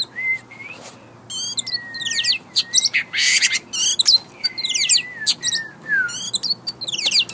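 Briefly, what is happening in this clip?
Oriental magpie-robin calling almost without pause: a wavering twitter under a rapid stream of sharp, high chirps.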